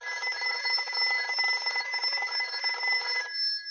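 A telephone's electric bell ringing: one long ring of rapid strikes lasting about three seconds. Its tone hangs on briefly after the clapper stops.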